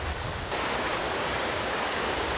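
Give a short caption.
River rapids rushing over rocks.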